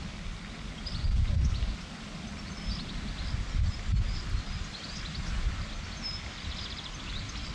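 Outdoor ambience: faint, scattered bird chirps over an uneven low rumble that swells about a second in and again about four seconds in.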